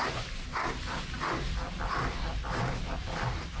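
A slicker brush raked through a Great Pyrenees–St. Bernard mix's thick coat in regular strokes, about one and a half a second.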